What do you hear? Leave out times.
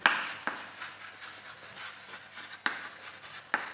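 Chalk writing on a blackboard: scratchy strokes with sharp taps as the chalk strikes the board.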